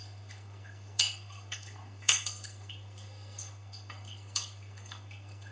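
Metal spoon clinking against a glass bowl of bakso soup, two sharp clinks about a second apart and a lighter one later, with small wet eating sounds between. A steady low hum runs underneath.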